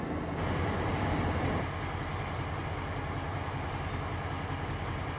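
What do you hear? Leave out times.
Diesel switcher locomotive moving slowly.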